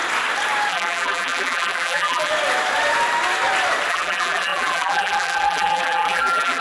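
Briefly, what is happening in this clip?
A large audience applauding loudly, with cheering voices over the clapping.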